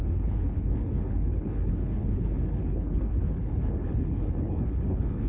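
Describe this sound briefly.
Steady cabin noise inside an Airbus A320 in flight: the engines and airflow heard through the fuselage as an even, low rumble.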